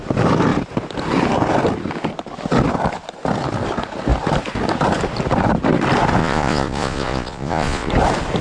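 Snowboard sliding and scraping down snow, with wind rushing over the microphone; an uneven, rising and falling noise with a few sharp scrapes.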